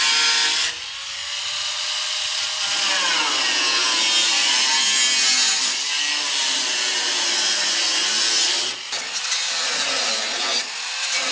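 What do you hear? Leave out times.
Angle grinder cutting through the steel bodywork of a Mercedes E-class, its whine dipping and recovering as the disc bites into the metal.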